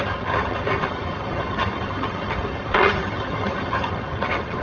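Foam block being pushed through a hot nichrome wire along a plywood template: faint, irregular ticks and light crackling, with one sharp click about three seconds in.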